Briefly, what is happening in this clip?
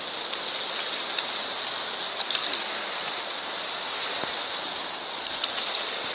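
River water running and lapping against a rocky bank: a steady rushing with small splashes and drips scattered through it.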